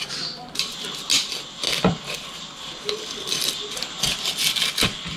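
Fillet knife cutting into a bluegill on a wooden cutting board: faint scraping with irregular sharp clicks and taps, the loudest a little over half a second in and again about one and a half seconds in.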